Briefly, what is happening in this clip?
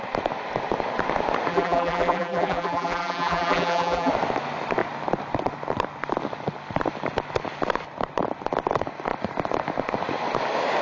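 Very heavy rain pelting down, the hiss crowded with sharp crackling drop impacts close by. Now and then a passing car's tyres swish through water on the road.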